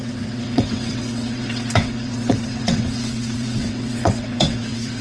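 Spatula stirring vegetables in a wok, with a steady sizzle of frying in oil underneath. The spatula knocks sharply against the pan about six times.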